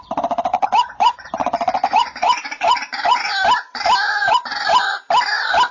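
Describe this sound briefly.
Looped lure-call recording of rice-field rails and crakes.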